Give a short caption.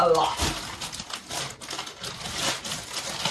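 Plastic crinkling and rustling as a clothing item in a clear plastic bag is worked and pushed into a plastic poly mailer.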